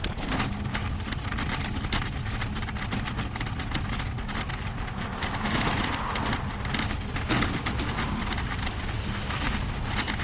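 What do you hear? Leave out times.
Wind rushing over the microphone of a camera on a moving bicycle, mixed with road traffic, with many irregular short knocks.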